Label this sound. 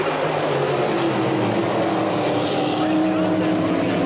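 race car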